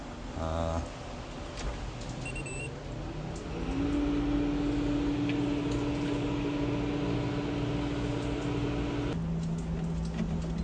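Vending machine's refrigeration unit running with power restored: a steady mechanical hum with fan noise that comes up about three and a half seconds in and drops to a lower, steady hum near the end.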